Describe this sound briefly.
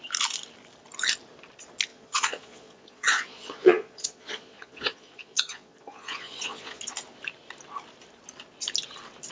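Close-miked biting and chewing of crispy Korean fried chicken: irregular crunches throughout, some sharper and louder than others.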